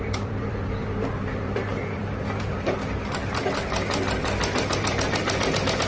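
Black Usha sewing machine stitching through layered frock cloth. After a single click about half a second in, the needle mechanism starts ticking in an even rhythm that speeds up, reaching about six clicks a second near the end.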